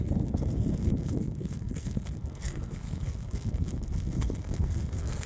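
Wind buffeting a clip-on lapel microphone, a steady low rumble, with a few light crinkles and clicks of a plastic utensil wrapper being opened.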